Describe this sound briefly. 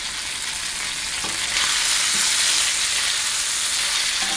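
Thick ribeye steak sizzling as it sears in hot olive oil in a frying pan on high heat.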